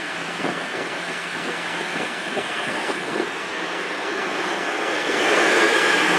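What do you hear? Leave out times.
East Midlands Trains Class 222 Meridian diesel multiple unit running along the platform, its underfloor diesel engines humming steadily under the rumble of the train.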